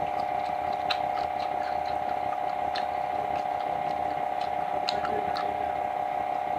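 Steady background hum with scattered small clicks from eating fried chicken: fingers tearing apart a crispy chicken thigh and mouth sounds while chewing.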